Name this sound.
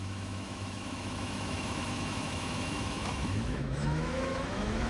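car engine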